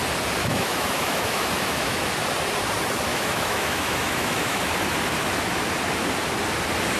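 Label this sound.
waterfall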